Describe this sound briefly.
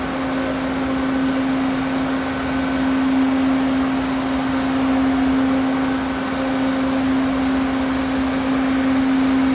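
TTC T1 subway train in an underground station, giving a steady electrical hum.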